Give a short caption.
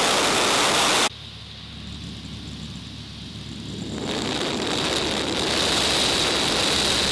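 Loud, steady cabin noise of a light propeller plane in flight: engine and propeller drone under a harsh rushing hiss.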